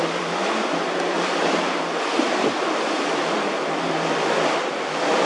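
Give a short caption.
Fierce wind gusting over open water, a dense rushing noise that swells and eases, with wind buffeting the microphone. A faint low hum runs underneath.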